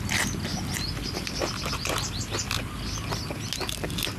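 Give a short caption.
Close-miked chewing: irregular crisp crunches and mouth clicks as raw long bean, lettuce and crispy-skinned roasted rat are bitten and chewed.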